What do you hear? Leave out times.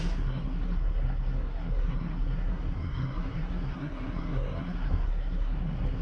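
Diesel train's engine idling while the train stands at the platform, a steady low hum heard from inside the carriage.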